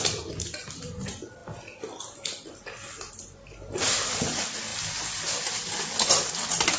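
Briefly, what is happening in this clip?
Close-up eating sounds: a shawarma wrap being handled, torn and eaten, with crinkling, tearing and small clicks.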